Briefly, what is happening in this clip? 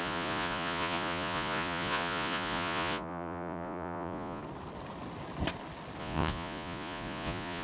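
Heavy rain pouring down and pattering on a nylon tent, with scattered knocks and rustles.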